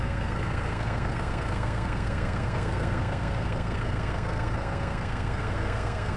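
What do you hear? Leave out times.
An engine idling steadily, with an even low-pitched throb.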